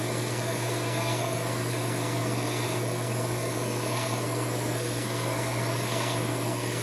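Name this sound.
airbrush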